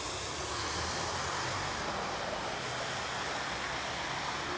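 A car driving slowly through standing floodwater on the street, its tyres moving through the water, over steady traffic noise.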